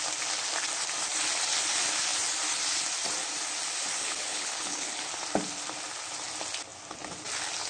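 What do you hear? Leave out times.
Chopped onion and garlic sizzling in hot oil in a kadai, a steady hiss that starts just as they go in, with a few light knocks as they are stirred.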